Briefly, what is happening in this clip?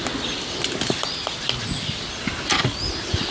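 Birds chirping faintly now and then.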